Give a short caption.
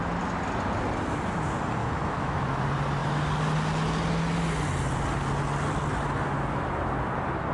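Steady road traffic noise.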